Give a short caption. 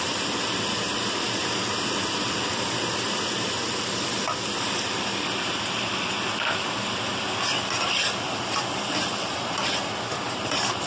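Onion and spice masala with a little water in it sizzling in a non-stick frying pan, under a steady hiss.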